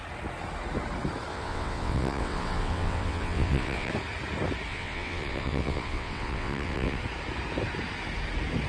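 Chiltern Railways diesel multiple unit running past, a steady rumble of engine and wheels on the rails, loudest about two and a half to three and a half seconds in.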